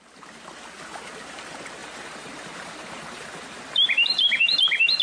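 A soft, steady ambient hiss fades in from silence. About three and a half seconds in, a bird sings a quick, loud run of repeated two-note chirps, about five in a row.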